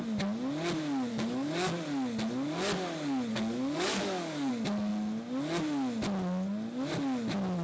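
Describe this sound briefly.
Ferrari 458 Italia's 4.5-litre flat-plane-crank V8 revved while stationary through a catless downpipe and valved Fi Exhaust muffler with the valves closed.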